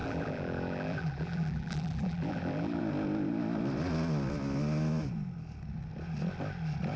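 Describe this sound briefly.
Off-road motorcycle ridden hard on a race lap: the engine revs up and down over and over as the throttle opens and closes, easing off briefly a couple of times, with rattling and scraping mixed in.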